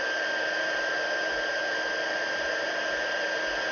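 Embossing heat tool blowing steadily, a rush of hot air with a steady high-pitched whine, as it melts clear embossing powder on a stamped card.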